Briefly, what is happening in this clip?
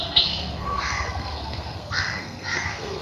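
Several birds chirping and calling.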